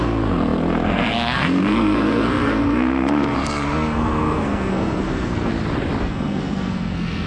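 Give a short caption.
Motocross dirt bike engine revving up and down over and over, its pitch climbing and falling as the throttle is worked around the track.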